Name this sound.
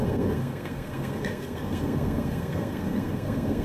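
voice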